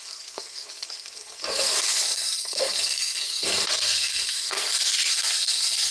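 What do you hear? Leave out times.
Chopped shallots and garlic sizzling in hot oil in a nonstick wok, stirred and scraped with a spatula.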